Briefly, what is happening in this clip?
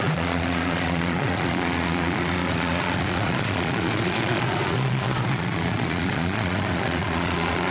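Race car engines running in a loud, steady drone.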